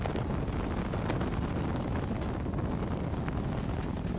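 Heavy wind rumble buffeting the microphone of a camera in a moving vehicle, mixed with the vehicle's road noise, with a few faint ticks.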